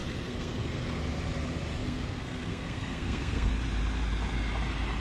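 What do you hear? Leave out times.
Heavy diesel trucks passing close on a road, their engines and tyres running together.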